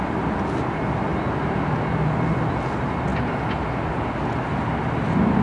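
Distant diesel locomotive approaching, heard as a steady low rumble that grows slightly louder near the end.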